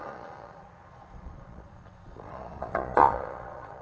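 An aluminium levelling staff being pulled up out of a concrete septic tank, rubbing against the concrete, with the loudest scrape a little after three seconds in.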